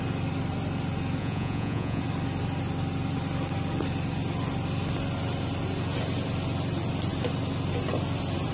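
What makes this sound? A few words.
background noise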